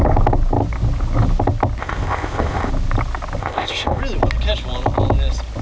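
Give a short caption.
Baitcasting reel cranked in short retrieves from a kayak, with water sounds and irregular louder bursts and knocks throughout.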